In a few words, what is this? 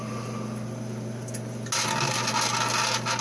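metal tins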